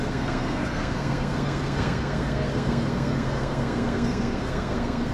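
Steady indoor background noise of a large cafeteria: even rushing ventilation with a low hum from refrigerated drink coolers.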